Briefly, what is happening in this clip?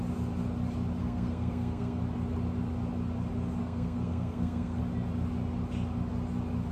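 Steady low electrical hum in a small room, with light clicks and taps from a computer mouse and laptop keyboard.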